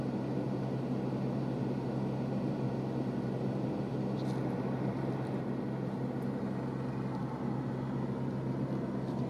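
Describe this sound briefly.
Car engine idling, a steady low hum that holds one pitch throughout.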